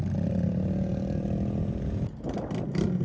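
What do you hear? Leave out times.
A vehicle engine running steadily.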